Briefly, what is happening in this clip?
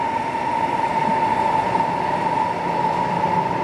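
CRH3 (Siemens Velaro) high-speed electric trains moving through a station.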